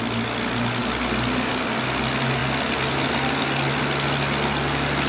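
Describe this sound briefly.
Packard Merlin V-12 of a P-51 Mustang running at low speed on the ground, a steady idle with the propeller turning.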